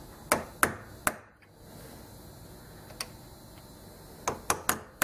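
Light metal-on-metal taps on a 4 mm steel shaft used as a drift, knocking the shaft of an Align BL650L brushless motor out of its bearing. It goes as a quick run of about six taps, a pause of about three seconds with a single tap, then another run of about six taps.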